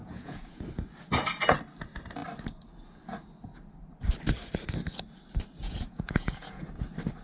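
Kitchen knife cutting through a catfish fillet on a wooden cutting board: irregular scrapes and taps of the blade against the board, coming thicker from about halfway through.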